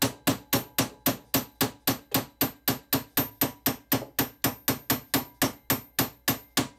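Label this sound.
impact driver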